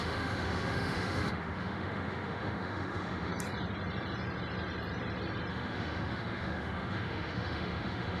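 Petrol car engine idling steadily at working temperature, its radiator cap off for a coolant-bubble check for a compression (head gasket) leak.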